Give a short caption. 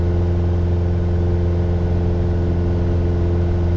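Piper Warrior's four-cylinder Lycoming engine and propeller droning steadily at climb power after takeoff, heard inside the cabin.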